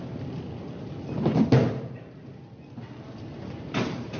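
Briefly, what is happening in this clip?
Steady airport-terminal background noise, broken by a few sharp clicks and knocks of handling.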